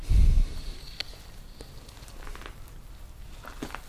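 A low thump about half a second in, then scattered light clicks and crunches: footsteps on rubble and broken plaster.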